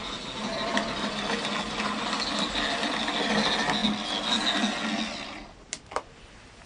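OO gauge model Class 06 shunter running under its small electric motor, its wheels and the wagons' wheels rattling along the track, then stopping about five and a half seconds in. Two small clicks follow shortly after it stops.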